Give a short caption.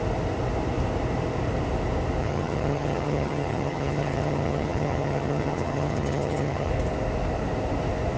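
Keisei 3500 series commuter electric train running, heard from inside the car: a steady rumble of wheels and running gear.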